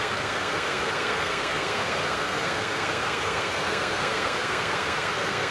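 Steady rain falling, an even continuous hiss without breaks.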